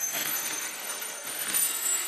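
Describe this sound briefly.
Marbles rolling and clattering steadily through a GraviTrax plastic marble run.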